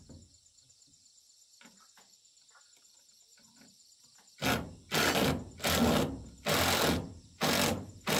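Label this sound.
cordless drill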